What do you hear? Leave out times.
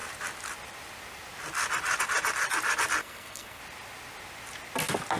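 Hand work on wooden poles.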